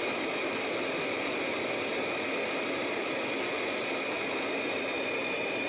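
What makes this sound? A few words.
vacuum motor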